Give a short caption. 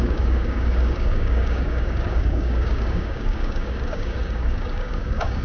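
Wind and road noise from a moving bicycle, picked up by a handlebar-mounted camera: a steady low rumble with three sharp clicks spread through it.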